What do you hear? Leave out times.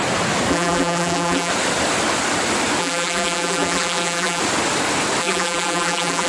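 Mountain stream water rushing and splashing over rocks.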